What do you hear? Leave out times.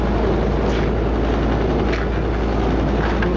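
Wire nail making machine running, a continuous mechanical clatter with light clicks over a steady low hum.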